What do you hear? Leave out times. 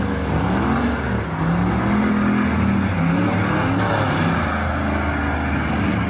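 Pickup truck engines revving up and down over and over as the trucks drift and do donuts, with tire noise from the spinning rear wheels.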